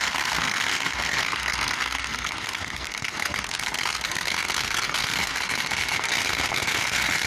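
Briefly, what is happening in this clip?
Fireworks and firecrackers going off in a dense, unbroken crackle of many rapid overlapping pops.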